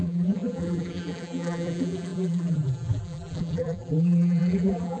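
Car engine revving hard as the car drifts, its pitch swinging up and down, falling sharply about three and a half seconds in, then climbing again.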